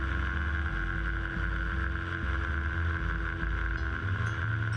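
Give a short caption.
Ultralight trike's engine and propeller running steadily in flight, with wind buffeting the helmet-mounted microphone.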